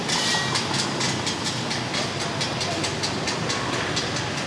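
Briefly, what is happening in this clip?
Busy city street ambience.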